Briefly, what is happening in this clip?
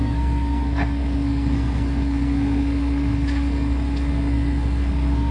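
Engine of heavy track-work machinery idling steadily.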